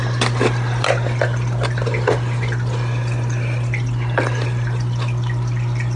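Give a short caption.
Home aquarium filter running: a low steady hum with scattered, irregular water drips.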